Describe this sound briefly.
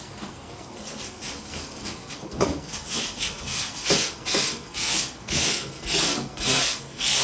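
Rubbing strokes over glued decoupage tissue paper on a table top, smoothing it down against wrinkles.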